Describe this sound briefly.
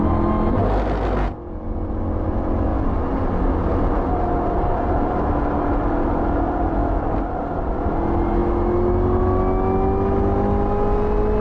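Supercharged 6.2-litre V8 of a Camaro ZL1 1LE under hard acceleration, heard from inside the cabin: the engine note climbs steadily in pitch through each gear and drops back at the upshifts, over a heavy low rumble.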